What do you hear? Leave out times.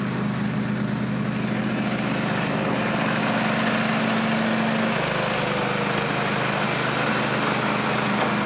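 Old tractor engine idling steadily.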